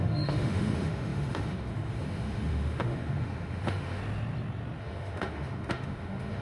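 Cleaver-style kitchen knife chopping peppers on a wooden cutting board: a handful of sharp, unevenly spaced knocks of the blade on the board, over a low steady rumble.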